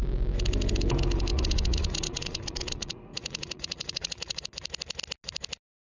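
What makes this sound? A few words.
mechanical clatter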